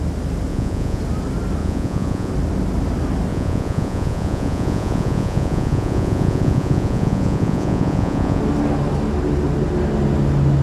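A distant engine drones steadily against outdoor background noise, and grows louder from about halfway through.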